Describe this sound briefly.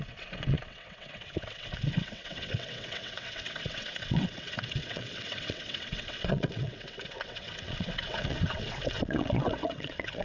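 Underwater sound picked up through a submerged action camera's housing.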